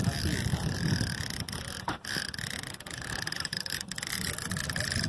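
Wind buffeting the phone's microphone in a low, uneven rumble, with scattered sharp clicks that cluster near the end.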